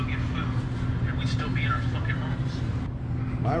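A steady low hum runs throughout, with faint, indistinct voices in the background.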